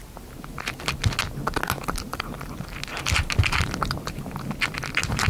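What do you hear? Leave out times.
A cat crunching and chewing dry kibble, close-miked: irregular sharp crunches that come in spells with short pauses between.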